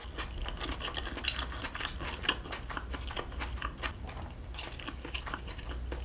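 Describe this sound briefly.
Close-miked eating of curry ramyeon: noodles slurped in three long pulls spread through, with steady chewing and chopsticks and a spoon clicking against the bowl in between.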